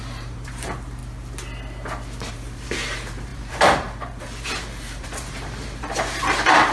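Wooden foosball table cabinet being tipped over by hand in its cardboard box: a few faint knocks, a sharp knock about four seconds in, and a louder thump with scraping near the end as it comes down.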